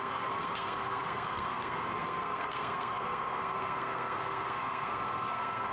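Fire engine running steadily with a constant drone, over faint crackling from the burning mobile home.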